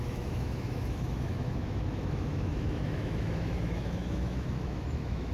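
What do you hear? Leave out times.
Diesel engine of a Marcopolo double-decker coach running as it drives slowly up close, a steady low rumble that grows slightly louder as it nears.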